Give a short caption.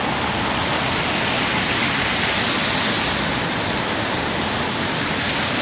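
Steady rush of splashing water.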